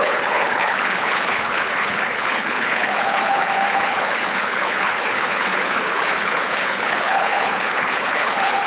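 Audience applauding steadily, a large room full of people clapping together. A few short faint held tones sound above the clapping.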